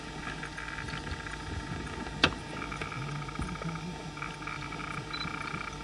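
Lion feeding on a giraffe carcass at close range, with faint tearing and chewing and one sharp crack about two and a half seconds in. Underneath run a steady low hum and a pulsing high chirping that fades in the middle and returns near the end.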